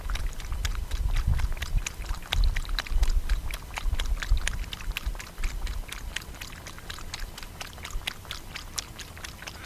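Kangaroo lapping water from a trough: a quick, uneven run of small wet clicks, several a second, over a low rumble of wind on the microphone.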